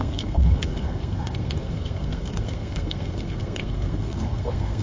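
Cats crunching dry kibble: irregular small, crisp clicks. A soft low thump comes about half a second in.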